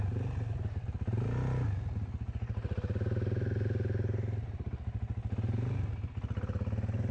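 Motorcycle engine running at low revs with a steady pulsing beat, the revs rising and falling briefly about a second in.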